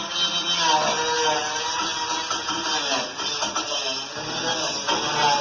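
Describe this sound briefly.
Handheld electric power tool running on the steel framework, its motor pitch rising and falling as it is worked.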